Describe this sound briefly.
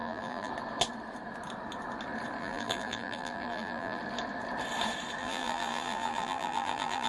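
Accucraft Ruby live-steam locomotive running on steam with its wheels spinning freely off the track.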